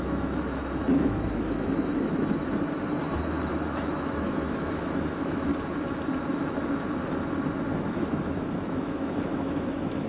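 Electric mobility scooter running along a paved road: a steady rumble of tyres and body rattle with a thin, steady high whine and scattered small clicks. One louder knock about a second in.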